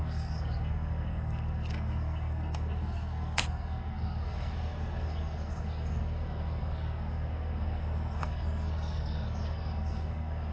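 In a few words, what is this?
hum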